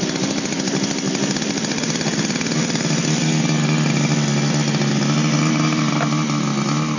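Small 26cc two-stroke gas engine of an R/C speedboat catches just after a pull-start and runs steadily at a constant speed, with no revving.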